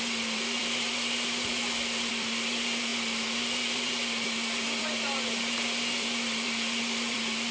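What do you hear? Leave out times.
Countertop blender running steadily at an even pitch, puréeing chopped onion, bell peppers, cilantro, garlic, water and spices into a sofrito/adobo paste.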